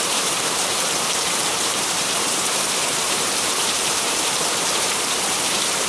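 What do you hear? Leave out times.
Steady rain falling: a dense, even hiss peppered with many small drop ticks.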